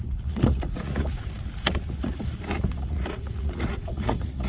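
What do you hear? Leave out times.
Irregular light clicks and knocks of fishing gear being handled aboard a kayak while the rig is changed to a jig and shrimp fly, over a steady low rumble of wind on the microphone.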